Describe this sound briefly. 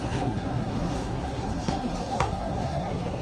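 Hanshin 5500 series electric train running slowly, heard from inside the train: a steady rumble with scattered clicks and knocks from the wheels on the track, and faint squealing tones in places.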